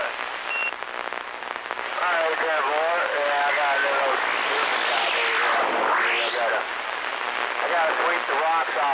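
CB radio receiver audio: a steady hiss of static with faint voices of distant stations coming through it. About half a second in there is a short beep, and near the middle a whistle slides down in pitch and back up again.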